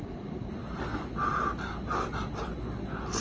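A man breathing audibly through his nose while eating, then biting into a piece of crispy battered deep-fried seafood near the end, with a short crunch.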